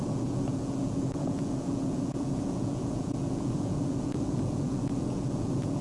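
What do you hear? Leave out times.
Steady engine drone and road rumble inside a moving car's cabin, cruising at an even speed.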